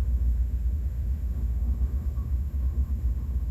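Low steady background hum, with no distinct sounds: room tone.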